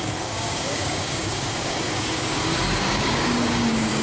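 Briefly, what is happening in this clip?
Steady low rumble of bakery machinery.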